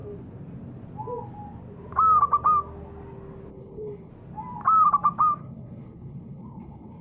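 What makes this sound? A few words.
zebra dove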